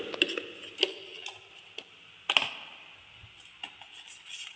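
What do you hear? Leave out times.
Hard plastic toy parts being handled and set down: scattered clicks and knocks.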